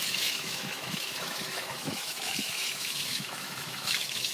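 Water running from the mixer's pump-fed recirculating hose into the tank, splashing onto calf milk replacer powder to wet it, with a few soft knocks.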